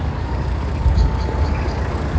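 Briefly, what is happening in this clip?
Traffic on a nearby road: a car's engine hum and tyre rumble rising and passing.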